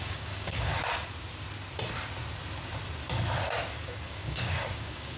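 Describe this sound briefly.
Metal and plastic spatulas scraping and clacking against a non-stick wok as oiled noodles are tossed and stirred for mi goreng, over a low sizzle.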